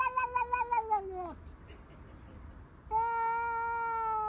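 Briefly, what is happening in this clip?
Domestic cat giving two long, drawn-out meows.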